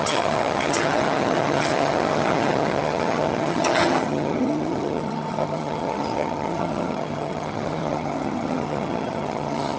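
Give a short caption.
Seibu Railway electric commuter train pulling into a station platform, its wheels clicking over rail joints and points.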